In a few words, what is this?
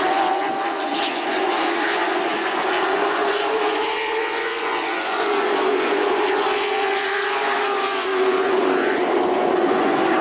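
race truck engine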